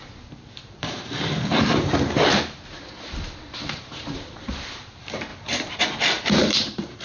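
Cardboard shipping box being opened by hand: a swell of rustling and rubbing about a second in, then a run of sharp cracks and scrapes from about five seconds in as the taped flaps are pulled apart.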